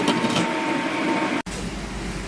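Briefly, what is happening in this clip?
Kitchen sounds at a stainless-steel pot of chicken on an electric cooktop.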